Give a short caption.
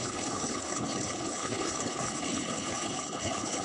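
A machine's motor running steadily and loudly, with an even mechanical hum and no change in speed.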